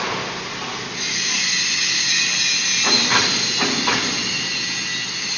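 Steady factory-floor machinery noise: a high-pitched metallic whine and hiss over a low hum, with a few short knocks about halfway through.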